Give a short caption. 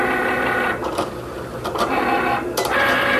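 Cricut Explorer Air 2 cutting machine running a cut: its stepper motors whir in steady tones that jump in pitch from stretch to stretch as the blade carriage moves side to side and the mat is rolled back and forth, kiss-cutting a printed sticker sheet.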